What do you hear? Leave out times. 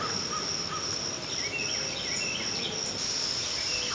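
Steady high-pitched insect trilling, with short bird chirps in quick runs.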